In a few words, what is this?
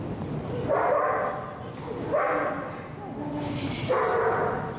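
dog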